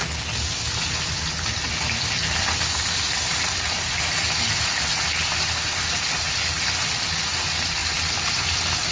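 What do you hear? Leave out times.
Rohu fish steaks sizzling in hot mustard oil in a kadhai over high heat: a steady crackling hiss, with light scrapes and taps of a spatula as the pieces are turned over.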